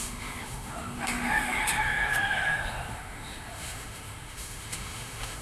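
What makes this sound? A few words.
rooster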